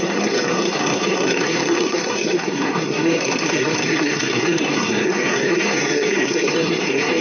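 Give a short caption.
Steady mechanical running noise with a rattle, unbroken throughout.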